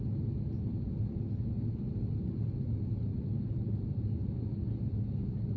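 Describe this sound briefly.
Steady cabin noise inside an Airbus A330-300 airliner descending to land: engine and airflow noise as a loud, even rumble, deep in pitch, with no changes.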